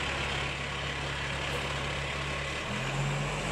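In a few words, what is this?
fire truck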